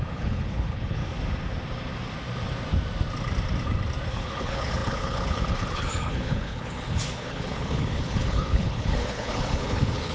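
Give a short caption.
Pierce Velocity fire engine driving past, its engine running steadily.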